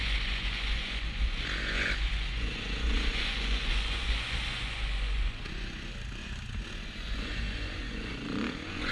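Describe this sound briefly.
Dirt bike engine running and changing revs as it is ridden along a rough track, under heavy wind rumble on a helmet-mounted microphone.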